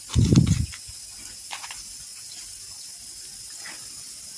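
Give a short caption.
Hands handling a potted Maranta zebrina's leaves and stems, giving scattered light rustles and snaps as burnt leaves are plucked off.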